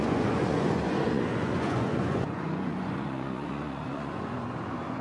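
Street ambience dominated by steady road traffic noise. The background changes abruptly about halfway through, becoming a little quieter.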